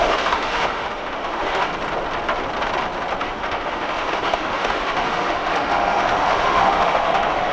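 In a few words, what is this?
rain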